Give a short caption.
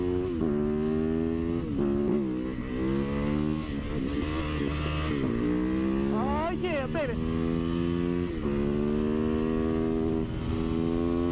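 Yamaha YZ450FX supermoto's single-cylinder four-stroke engine pulling hard through the gears, its pitch climbing in each gear and dropping back at each upshift, several times over.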